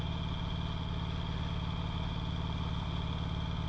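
2008 Harley-Davidson Sportster 883L's 883 cc air-cooled V-twin running steadily at an even, unchanging engine speed.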